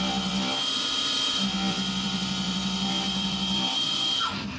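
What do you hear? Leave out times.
Small CNC vertical mill (SkyfireCNC SVM1-VMC) cutting aluminium with a carbide endmill: a steady high spindle whine.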